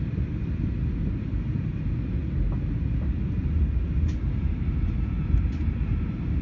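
Steady cabin noise inside an Airbus A321 airliner on approach: a low rumble of engines and airflow with a faint high steady whine.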